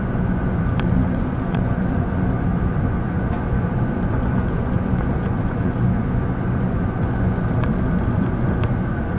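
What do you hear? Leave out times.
Steady mechanical hum made of several constant tones over a low drone.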